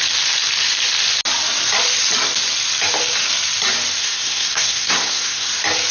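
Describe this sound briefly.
Chunks of raw lamb sizzling in a hot wok over a gas flame, with a metal ladle repeatedly scraping and knocking against the wok as the meat is stir-fried.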